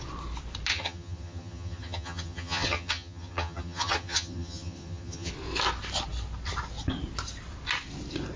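Light clicks, taps and rubbing from fingers handling the stainless steel lid of an Instant Pot pressure cooker while pressing the silicone cap back onto its float valve. The clicks come singly and irregularly, about eight of them, with a sharper tap near the end.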